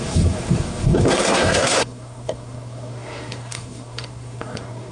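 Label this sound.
plastic packaging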